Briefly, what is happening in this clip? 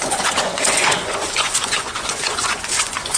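Pigs eating at a feed pan.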